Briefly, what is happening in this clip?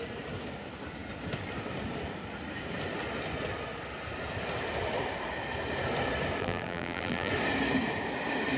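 Steam locomotive approaching and passing at speed.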